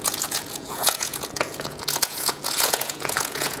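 Clear cellophane shrink-wrap being torn and peeled off a cardboard cosmetics box by hand: a dense, irregular crinkling and crackling.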